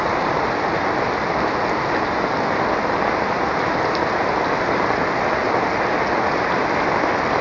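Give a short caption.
Heavy rain falling steadily, a dense even hiss and patter.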